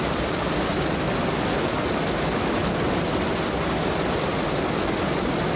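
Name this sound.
aircraft engine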